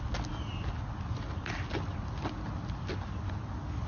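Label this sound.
softball glove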